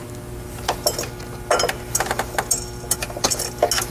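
Irregular light metallic clicks and taps of bolts and washers being handled and set by hand on a throttle valve adapter, starting about a second in.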